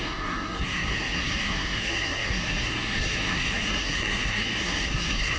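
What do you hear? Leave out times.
Snowmobile engine running under way across snow.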